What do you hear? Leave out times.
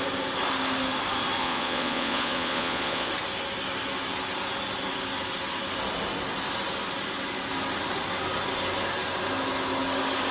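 Steady whirring machine noise from workshop machinery, with a low hum and a high whine that shifts in pitch now and then.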